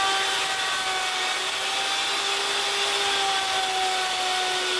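Einhell TC-RO 1155 E 1100-watt plunge router running at full speed with a steady whine, cutting along the edge of a wooden board. Near the end its pitch starts to fall as the motor winds down.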